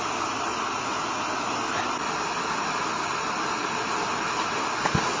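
Steady hiss of a gas burner flame, with two small knocks about five seconds in.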